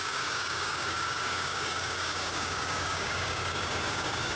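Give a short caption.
The four Rolls-Royce Conway turbofans of a Handley Page Victor, running at taxi power. A loud whine sweeps down and back up in pitch as the aircraft passes.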